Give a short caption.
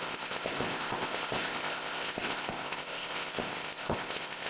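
Consumer firework battery (a 9-shot, 20 mm cake) firing: a continuous hiss and crackle with about twenty sharp pops spread through it.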